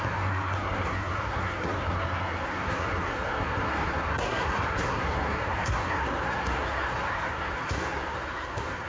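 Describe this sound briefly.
Weight plates hanging from straps on a loaded yoke bar knocking and clanking faintly now and then as the yoke is carried, over steady room noise.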